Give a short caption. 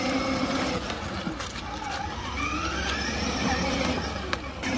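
Battery-powered ride-on toy Jeep's electric motors and plastic gearboxes whining steadily as it drives over dirt and gravel.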